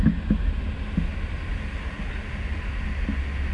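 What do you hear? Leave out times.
Steady low rumble of a cruise ship under way at sea, heard from a stern balcony.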